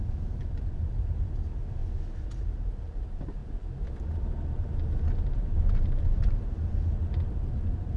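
Steady low rumble of a car driving, engine and tyre noise heard from inside the cabin, swelling slightly about five and a half seconds in, with a few faint ticks.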